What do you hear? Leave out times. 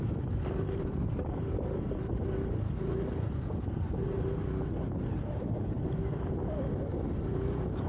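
Motorcycle on the move: engine running under a steady low rumble of wind buffeting the microphone.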